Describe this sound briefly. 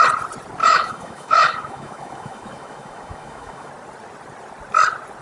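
Common ravens calling with harsh croaks.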